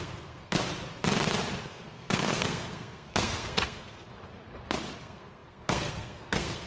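Daytime aerial fireworks shells bursting in the air, about ten loud bangs at uneven spacing of roughly a second, each followed by an echo that dies away.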